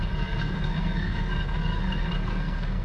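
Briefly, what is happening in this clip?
Machinery running steadily on a sailboat during the mainsail hoist: a continuous low drone under a higher steady whine.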